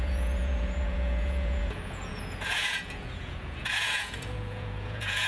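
Asphalt paver's diesel engine running steadily at a constant pitch. About one and a half seconds in, the sound cuts to a quieter engine drone with three short hissing noises about a second and a half apart.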